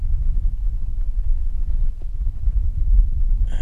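Wind buffeting the microphone: a low, fluctuating rumble.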